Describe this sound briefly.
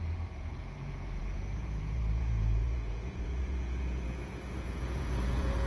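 Alstom Coradia LINT 41 diesel multiple unit pulling away from a stop, its diesel engines running up under load with a deep rumble.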